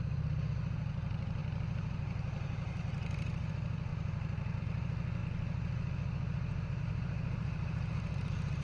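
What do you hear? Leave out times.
Harley-Davidson Sportster V-twin, an 883 bored out with an NRHS 1250 kit, running under way.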